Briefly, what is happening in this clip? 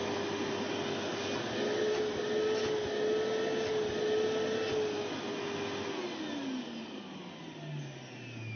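Hoover Jet 1000 Twin Speed compact vacuum cleaner running: the motor's steady whine over the rush of air.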